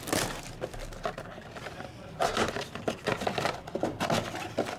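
A Topps Chrome baseball blaster box being opened by hand: cardboard and packaging crinkling and tearing in short crackles, loudest about two and a half seconds in and again a little after four seconds.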